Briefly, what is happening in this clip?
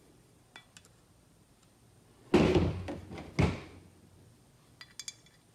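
Hand work on a Ford flathead fuel pump.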